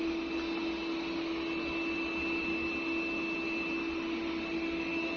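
Steady machine hum with a constant low tone and a thin high whine, unchanging throughout.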